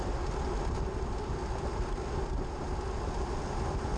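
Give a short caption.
Steady driving noise of a vehicle cruising on a paved highway.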